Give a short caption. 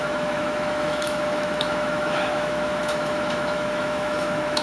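A steady hum with the scattered faint clicks and scrapes of a carving knife cutting into a wooden block, a few sharper clicks standing out among them.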